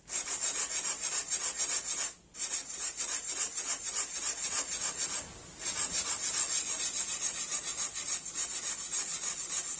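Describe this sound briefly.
Steel tanto blade scraped back and forth on a wet whetstone in quick strokes, pausing briefly a few times. The tip section is being ground to form the yokote ridge and the kisaki point.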